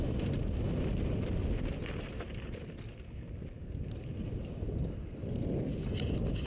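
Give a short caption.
Wind buffeting the microphone of a helmet-mounted camera, with the tyre roar and rattle of a Trek Session downhill mountain bike running fast down a dirt trail and a few sharp knocks from the terrain.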